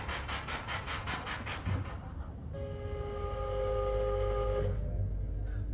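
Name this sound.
steam whistle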